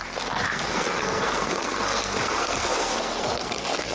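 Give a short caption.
Dry Quikrete concrete mix pouring from its paper bag into a plastic 5-gallon bucket: a steady gritty rush of sand and gravel, with many small crackles.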